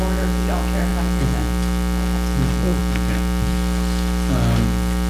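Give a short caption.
Steady electrical mains hum through the recording.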